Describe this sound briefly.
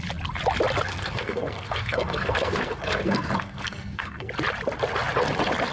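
A hand splashing and swishing through a plastic basin of muddy, foamy water, with many irregular small splashes and sloshes.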